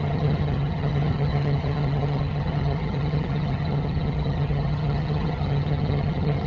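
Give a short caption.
Steady rumble and wind rush of a small single-engine plane, heard from a camera on its wing, as it lands on and rolls along a highway after an engine failure, its propeller windmilling. The sound holds even throughout, with no distinct touchdown thump.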